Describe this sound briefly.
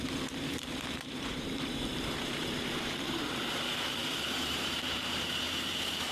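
Small engine-driven water pump running steadily at a constant speed, feeding water through the fill hose into the flood-barrier tubes. A few brief knocks sound over it.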